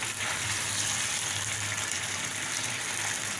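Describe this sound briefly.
Clams in their shells sizzling steadily in hot oil in a kadhai, with a few light spatula touches as they are gently stirred.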